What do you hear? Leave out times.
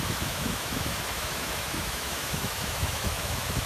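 A partly frozen waterfall, its column of water still running through an ice-covered cliff and pouring steadily. It makes a constant rush of falling water with uneven low rumbling underneath.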